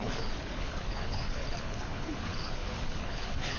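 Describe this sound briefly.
Crickets chirping steadily in a high, evenly repeating pulse.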